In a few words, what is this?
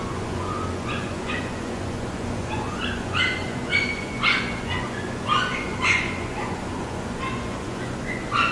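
dog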